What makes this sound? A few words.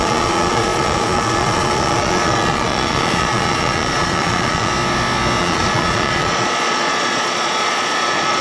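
air conditioner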